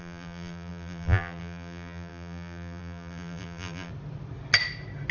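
A metal spoon clinks twice against a small ceramic bowl near the end, each clink ringing briefly, as squash seeds are knocked off it. A soft knock comes a little over half a second in, over a steady low hum.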